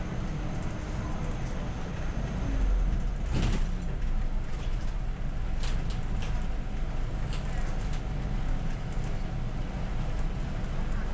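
Scania OmniCity city bus heard from the driver's cab while driving: a steady low engine and road rumble, with light clicks and rattles from the cab and a single knock about three and a half seconds in.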